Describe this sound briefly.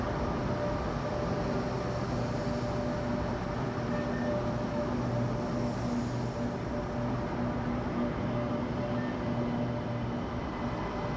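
Electric light rail train pulling into a station and running alongside the platform: a steady rumble of wheels on rail, with a few steady tones ringing over it.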